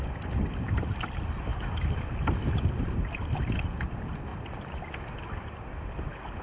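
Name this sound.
wind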